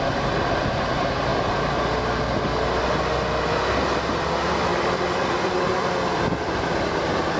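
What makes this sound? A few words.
diesel engine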